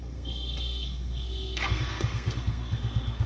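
Yamaha Nouvo LX scooter's single-cylinder four-stroke engine starting about one and a half seconds in, then idling with a rapid, even pulse. It runs smoothly with no rattle now that the broken starter-clutch gear bearing has been replaced.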